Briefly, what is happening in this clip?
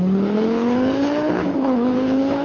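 Audi Quattro Group B rally car's turbocharged five-cylinder engine accelerating hard as it passes.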